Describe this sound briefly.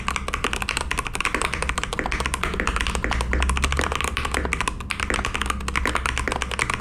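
Mechanical keyboard with Gateron Box Ink V2 Black linear switches, a brass plate and Cherry-profile PBT keycaps being typed on.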